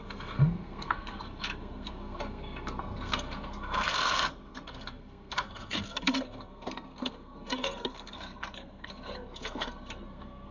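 Hand tools clicking and metal clinking against a diesel engine's parts and lifting chains as parts are unbolted, in irregular sharp ticks and knocks, with a brief hiss about three and a half seconds in.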